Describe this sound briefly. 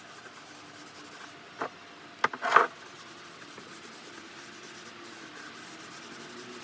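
Cloth rag rubbing wipe-on polyurethane onto a wooden drawer front: faint, soft strokes.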